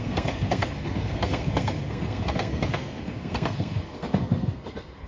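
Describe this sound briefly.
JR Shikoku 2700 series diesel limited-express train passing close by at speed.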